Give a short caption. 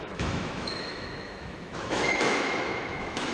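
A squash rally: several sharp knocks of the ball struck by rackets and hitting the court walls, with shoes squeaking on the wooden court floor, all echoing in the enclosed court.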